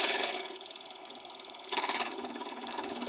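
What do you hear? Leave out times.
A lathe spinning a blank while a hand-held turning tool cuts it, throwing off long shavings. There are two cutting passes, each building to a loud scraping peak.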